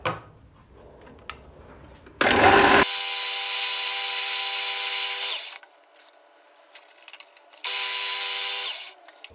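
Ryobi BDS-1010 belt sander's motor and belt run for about three seconds, then stop. The sander runs again for about a second, then stops. A few light knocks of handling come before the first run.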